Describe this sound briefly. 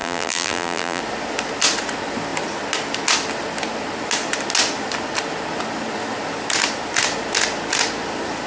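QiYi Windmill Cube's plastic layers clicking as they are turned by hand: irregular sharp clicks, some in quick pairs or little runs.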